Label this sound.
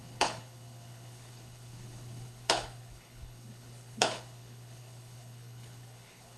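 DVD cases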